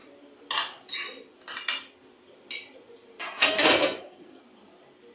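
Cooking utensils clinking and scraping against a bowl and a metal kadai as onion paste is scraped out into the pan: a string of short clinks, then a longer, louder scrape a little before the four-second mark.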